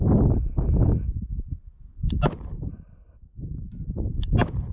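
Three pistol shots from a Glock G20 firing .40 S&W through an Alpha Wolf conversion barrel: one about two seconds in, then two in quick succession near the end. Wind rumbles on the microphone throughout.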